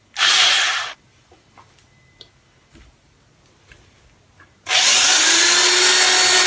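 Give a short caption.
Handheld corded electric drill with a quarter-inch bit boring a hole into a phone mount.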